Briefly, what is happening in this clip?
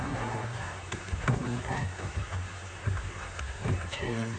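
Typing on a computer keyboard: irregular key clicks throughout, with a man's voice sounding briefly a few times in between.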